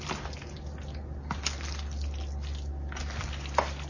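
Spatula stirring cooked noodles through a creamy tuna mixture in a plastic bowl: soft wet squishing with a few light clicks against the bowl, over a low steady hum.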